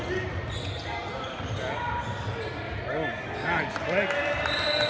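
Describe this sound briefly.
Basketball game sounds echoing in a large gym: the ball bouncing, short high sneaker squeaks, and players and spectators talking and calling out.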